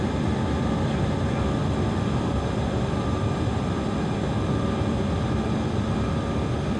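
Steady cabin drone inside a Bombardier CRJ700 regional jet descending on approach: the noise of its two rear-mounted General Electric CF34 turbofans and the air rushing past, with a few faint steady whines on top.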